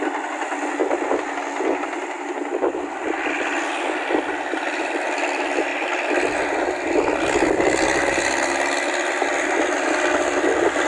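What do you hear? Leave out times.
Massey Ferguson tractor's diesel engine running under load with the clanking rattle of its steel half-tracks and tiller working through paddy mud.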